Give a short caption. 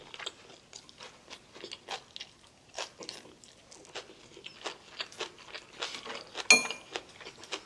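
Close-miked eating sounds: chewing and crunching of food, with small clicks of metal chopsticks against dishes. One sharp, ringing clink stands out late on.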